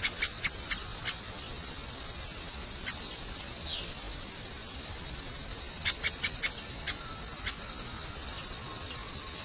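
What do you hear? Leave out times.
Small birds calling at a nest.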